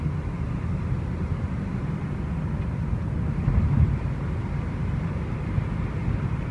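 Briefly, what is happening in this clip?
Steady low rumble of city street traffic.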